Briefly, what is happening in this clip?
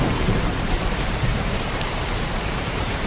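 Heavy rain falling steadily, with deep rumbles of thunder.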